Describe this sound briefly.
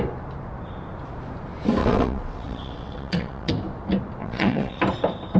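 Irregular knocks and clunks of a cordless drill and its flexible shaft extension bumping against the plywood and wooden frame inside a homebuilt aircraft fuselage while bolts are worked through tight holes.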